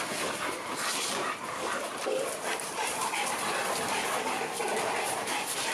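A pack of large mastiff dogs, excited for treats, panting and whining around the handler, with scattered short scuffs and clicks and one sharper knock about two seconds in.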